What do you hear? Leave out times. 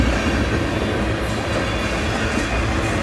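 A train passing close by.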